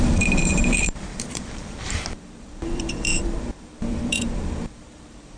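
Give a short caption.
Tweezers and small metal parts of a vintage Longines automatic watch movement clicking and clinking as it is taken apart.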